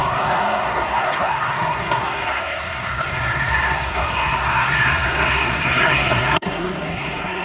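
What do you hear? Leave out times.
Steady buzzing drone of a running motor.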